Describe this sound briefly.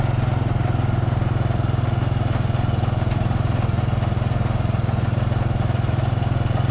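Motorcycle engine running steadily at an even cruising speed, heard from on board the moving bike.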